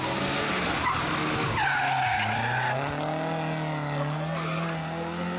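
Rally car engine under hard acceleration, its note climbing steadily in pitch over the last few seconds, with tyres skidding on the road surface.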